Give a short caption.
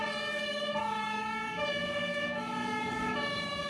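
Two-tone siren of a German fire engine, stepping back and forth between a high and a low pitch.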